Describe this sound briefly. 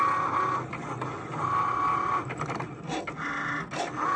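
Cricut Maker cutting machine kiss-cutting heart-shaped stickers on a sticker sheet.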